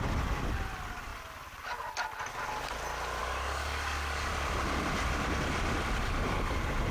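Wind buffeting the microphone over the running of a Honda Activa scooter's engine and tyres on a paved road. It starts suddenly after a moment of silence, eases about a second in, then grows louder again.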